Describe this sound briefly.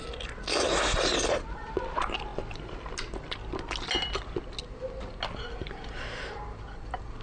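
Close-miked eating sounds of cooked conch meat.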